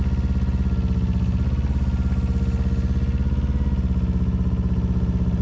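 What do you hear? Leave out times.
2004 Daewoo Solar 010 mini excavator's small Yanmar engine running steadily, with a whine that wavers up and down in pitch as the hydraulic control levers are worked.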